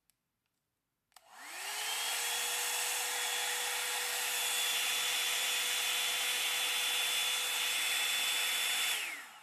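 Revlon One-Step hair dryer and volumizer hot air brush run on its cold setting: the fan motor spins up about a second in with a rising whine, runs steadily with a loud rush of air, and winds down with a falling whine near the end.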